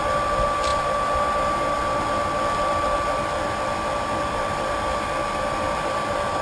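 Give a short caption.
Small electric wort transfer pump running steadily with a constant whine, pumping the last wort through a plate chiller.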